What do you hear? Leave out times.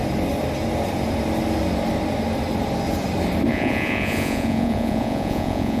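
Kawasaki C151 metro train's permanent-magnet traction motors whining with several steady tones over the low rumble of the car, heard inside the carriage by a door.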